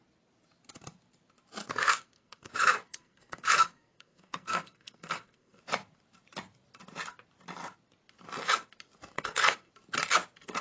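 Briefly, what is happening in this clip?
A flat-head screwdriver scraping caked dirt out of the suction port of an electric water pump.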